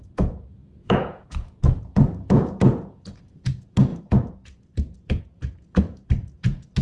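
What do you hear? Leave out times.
Stone pestle knocking in a stone mortar (an Indonesian cobek and ulekan), pounding chillies, tomato, shallots and garlic for sambal.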